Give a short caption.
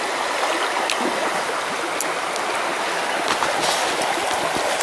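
Steady rush and ripple of a small river flowing past the bank, with scattered faint clicks.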